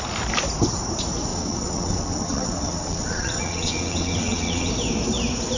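Insects shrilling in a steady high-pitched drone, with a quick run of short falling chirps from about three and a half seconds in. A single knock sounds about half a second in, over a low even rumble.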